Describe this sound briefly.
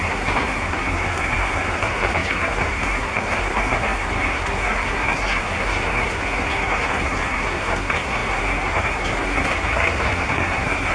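Steady rain falling, a constant hiss with many small scattered drop ticks.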